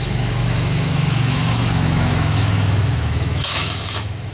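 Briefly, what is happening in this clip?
Steel motorcycle sprockets clinking and knocking against each other as they are set on the frame.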